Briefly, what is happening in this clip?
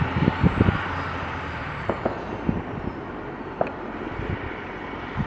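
Military truck carrying a Volcano mine-dispenser rack driving slowly on dirt, its engine running steadily low.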